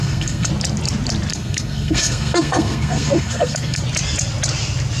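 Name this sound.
monkey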